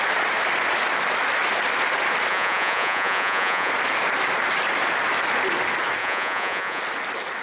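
A hall audience applauding steadily, fading out near the end.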